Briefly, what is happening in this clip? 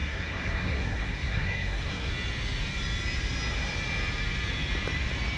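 Steady outdoor background noise: a low rumble with a hiss over it, even throughout.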